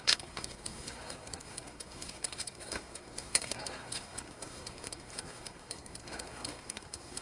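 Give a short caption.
Bicycle ride with light, irregular clicking and rattling, faint throughout.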